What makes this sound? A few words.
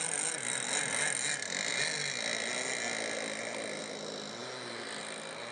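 RC boat engine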